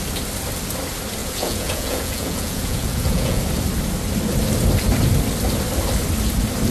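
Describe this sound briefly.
Steady heavy rain with thunder.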